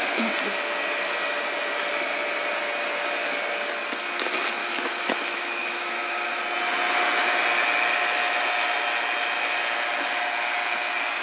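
Vacuum-bagging pump running steadily with a rushing hiss as it draws the bag down over a freshly wet-out fiberglass layup on a foam-core beam. There are a few light ticks about four and a half seconds in, and the hiss swells a little for a couple of seconds past the middle.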